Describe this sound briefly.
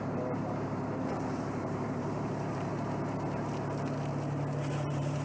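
Fire tender's engine running hard to drive its pump, a steady deep drone, with the rushing hiss of the water jet from its roof-mounted water cannon.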